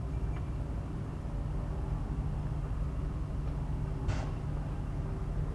lemmer, vuurtorenweg: parkplatz - the city, the country & me: parking area vis-à-vis of a concrete factory
drone and mechanical noise of a concrete factory, wind blows through sailboat masts and riggings
the city, the country & me: june 21, 2011
Lemmer, The Netherlands